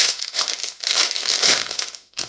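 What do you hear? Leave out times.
A Topps Chrome baseball card pack's foil wrapper being torn open and crinkled by hand in irregular rustling bursts.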